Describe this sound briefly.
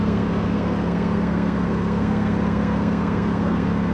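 An engine running steadily at a constant speed, its pitch not changing.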